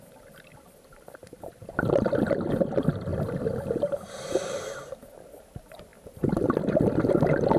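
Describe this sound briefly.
Scuba diver breathing through a regulator underwater: a short hissing inhale through the demand valve.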